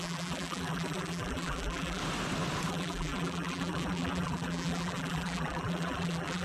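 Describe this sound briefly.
Steady rush of flowing stream water picked up by a GoPro, an even hiss with no pauses.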